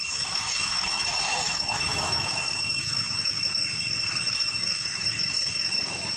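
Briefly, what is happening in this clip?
Steady high-pitched drone of insects in the surrounding forest, one unbroken whine with a fainter, higher line above it.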